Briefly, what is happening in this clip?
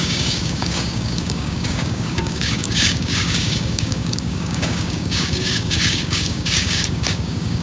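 Plastic bag crinkling and rustling in stretches as it is handled around a clay pot, over a wood fire crackling with scattered sharp pops.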